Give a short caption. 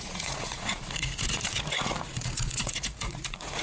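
A bar of dry soap being cut with a knife: steady crisp crunching and scraping as pieces crack and crumble off.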